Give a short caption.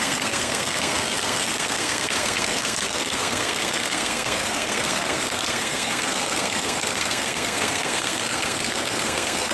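Heavy rain falling steadily on the ground, plants and roofs: a constant hiss laced with a fine patter of drops, which the uploader takes for typhoon rain.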